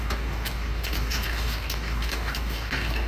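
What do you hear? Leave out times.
Toddlers' feet splashing and stepping through a shallow puddle on wet pavement: irregular small splashes and slaps of water, over a steady low rumble.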